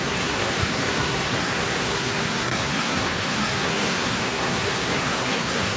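Small shallow stream running over stones, a steady, even rush of water.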